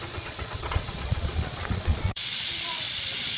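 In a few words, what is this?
stove burner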